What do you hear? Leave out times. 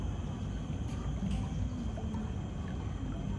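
Water trickling and flowing in a shallow brick-edged garden pool, a steady rush of moving water.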